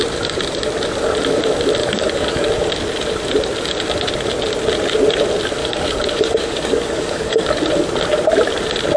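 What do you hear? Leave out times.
Underwater sound picked up by an action camera in its waterproof housing: a steady, dense crackling rattle.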